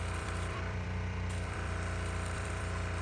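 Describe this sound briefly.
Electric arc welding on the steel frame of a kei truck during a repair of the broken frame.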